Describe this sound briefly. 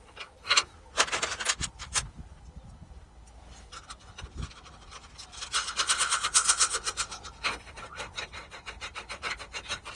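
Metal parts and hand tools clicking and scraping as a truck battery's hold-down clamp and terminal are fastened. Runs of quick ticks and knocks.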